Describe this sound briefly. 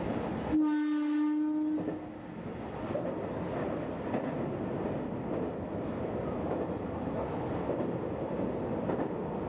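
JR Kyushu YC1 series diesel-hybrid railcar running along the line, heard from behind the driver's cab, with wheels clicking over the rail joints.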